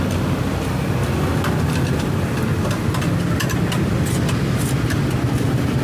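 A motor idling steadily with a low hum. Light metallic clicks of tongs against the grill racks are scattered through it.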